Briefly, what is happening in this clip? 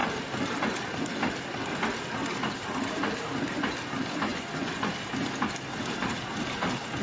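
High-speed tea bag packing machine with tag attacher running.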